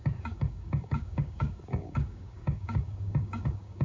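Rapid computer mouse clicks, about four a second, repeatedly clicking the scroll arrow to page through a stamp list.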